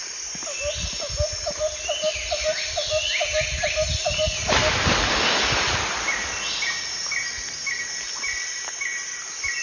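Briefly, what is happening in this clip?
Birds singing outdoors, repeating short phrases of quick notes and falling chirps, over an uneven low rumble of wind on the microphone.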